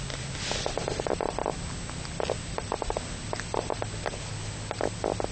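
A cat licking her fur while grooming herself: several runs of quick, wet licking clicks, each run lasting under a second.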